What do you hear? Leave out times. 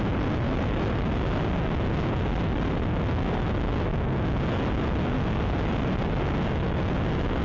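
Kawasaki KX250F's four-stroke single-cylinder engine revving up and down under riding on a dirt track, very loud, with wind rushing over the microphone.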